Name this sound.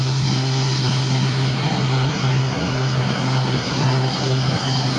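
propeller airplane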